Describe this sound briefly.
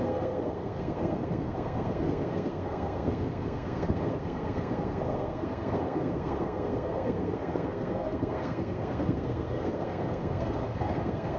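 JR Kyushu 813 series electric train running along the line, heard from inside the front of the car: a steady rumble of wheels on rail that stays even throughout.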